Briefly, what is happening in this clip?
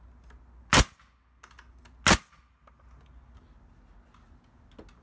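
Pneumatic nail gun firing four separate shots, driving nails into framing lumber, with faint ticks and handling noise between the shots.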